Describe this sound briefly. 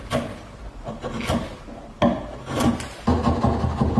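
Hand tools cutting a small wooden block held in a vise. Several long runs of rapid back-and-forth cutting strokes.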